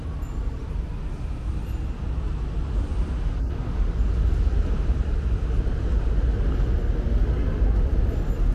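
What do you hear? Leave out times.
City street traffic.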